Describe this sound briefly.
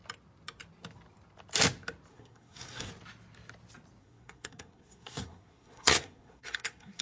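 Scattered clicks, taps and clinks of a screwdriver, screws and the metal and plastic parts of a dishwasher drain pump motor being handled and put back together on a wooden table, with a few louder knocks as parts are set down.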